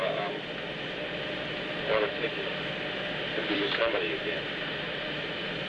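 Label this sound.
radio static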